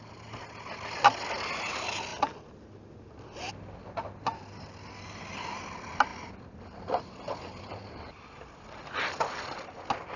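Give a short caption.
A Traxxas Rally RC car's HPI WR8 off-road tires spinning and sliding on ice.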